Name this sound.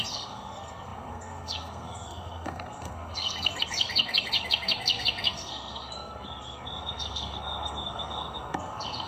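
songbird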